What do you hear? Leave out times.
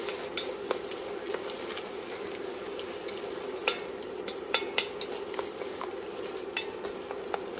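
Chopped tomatoes sizzling in hot butter and onions in an enamelled cast-iron pot.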